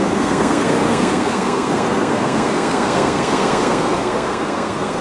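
Ocean surf breaking on the shore: a steady rush of waves that swells a little about half a second in and eases slightly near the end.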